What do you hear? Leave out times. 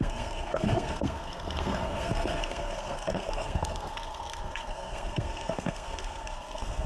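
Underwater sound of hands digging in the sandy seabed to catch a crab: a steady hum of several tones.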